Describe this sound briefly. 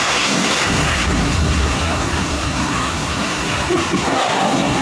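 Waterblazer Paw-R high-velocity dog dryer running, blowing a steady, loud rush of air with a faint motor whine under it. The rush swells and dips in places as the nozzle moves through the puppy's coat.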